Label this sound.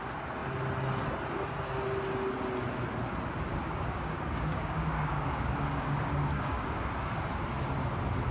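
traffic and train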